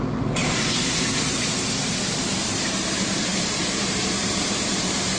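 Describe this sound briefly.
Walk-in shower running.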